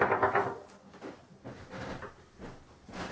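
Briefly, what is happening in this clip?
Handling noises on a plastic cash register.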